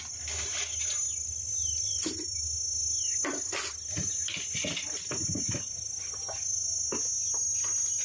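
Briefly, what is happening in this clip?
Insects trilling steadily in a high-pitched buzz, with irregular clinks and scrapes of a metal ladle against a pot as boiled clams are scooped out into a bamboo basket.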